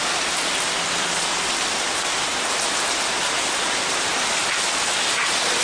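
Steady, even hiss of background noise, with two faint ticks near the end.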